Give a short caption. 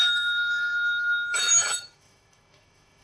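Mobile phone ringtone imitating an old telephone bell.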